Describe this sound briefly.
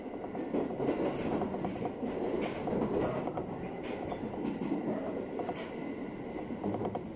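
JR East 701 series electric train running at speed, heard from inside the car: a continuous rumble of wheels on rails, with scattered clicks over the rail joints.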